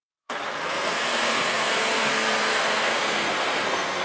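Steady street traffic noise with a tram approaching along its track, cutting in suddenly about half a second in after silence.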